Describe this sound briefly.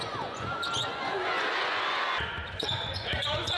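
Basketball game sound in a gym: the ball bouncing on hardwood, sneakers squeaking, and players' and spectators' voices echoing in the hall.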